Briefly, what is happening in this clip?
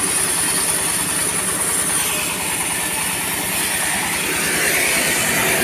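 Stationary diesel engine driving a sawmill, running steadily with a rapid, even beat, under a steady high whine.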